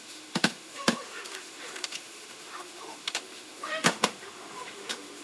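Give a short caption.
A paintbrush scrubbing a wet grinding stone in a stainless steel tray, with a few sharp knocks and clacks as the stone and brush hit the metal tray.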